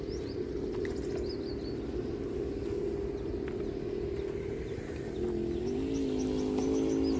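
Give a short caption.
Radio-controlled scale off-road truck running.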